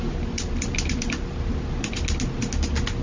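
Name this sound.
plastic film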